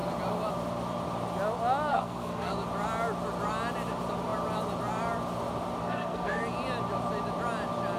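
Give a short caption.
Automatic tunnel car wash equipment running an empty test cycle: a steady machinery hum made of several held tones from pumps and motors, over the hiss of water spray.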